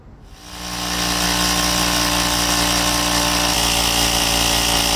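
Portable electric tyre inflator running, its small motor-driven air pump pumping up a car tyre to 35 psi. It starts about half a second in, builds up over a second to a steady running pitch, and cuts off abruptly near the end.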